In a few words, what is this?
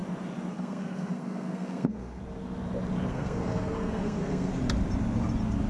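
boat motor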